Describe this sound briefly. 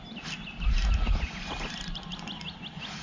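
Birds calling: short arched chirps repeated several times.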